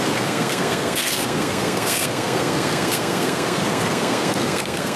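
Newspaper being crumpled and torn by hand: two short crackling rustles about one and two seconds in, then a few light clicks, over a steady rushing background noise.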